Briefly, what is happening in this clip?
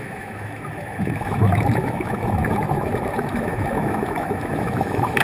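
Underwater ambience picked up through a camera's underwater housing: a scuba diver's regulator breathing.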